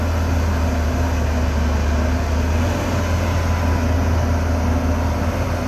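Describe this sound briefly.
JCB 380 tracked excavator's diesel engine running steadily close by, a deep hum, with a few short sharp knocks from the machine scattered through.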